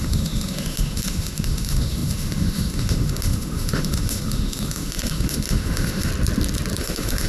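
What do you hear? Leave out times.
Wood fire crackling, with frequent sharp pops and snaps over a low steady rush.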